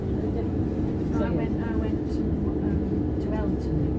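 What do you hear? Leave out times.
Class 150 Sprinter diesel multiple unit running along the line, heard from inside the carriage: a steady low drone from the underfloor diesel engine and wheels on rail, with scattered faint clicks.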